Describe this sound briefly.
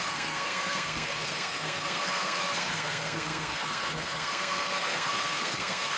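Angle grinder with a flap disc running steadily, with a steady whine over a hiss, while a strip of circular saw blade steel is held against the disc to grind off its burr.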